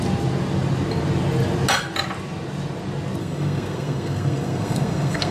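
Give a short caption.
Kitchen handling sounds.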